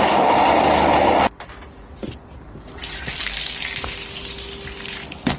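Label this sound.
water spray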